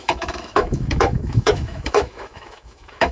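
Hammer blows nailing a wooden pole in place: sharp single strikes roughly every half second, with a pause of about a second near the end.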